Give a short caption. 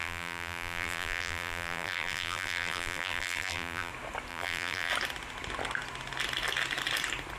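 A person drinking long swallows from a water bottle.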